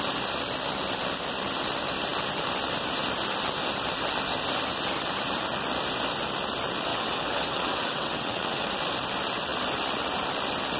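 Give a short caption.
Rotorway JetExec's turbine engine running steadily on a ground test.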